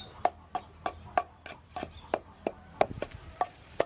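Wooden pestle pounding chili paste in a wooden mortar: steady, regular strokes, about three a second.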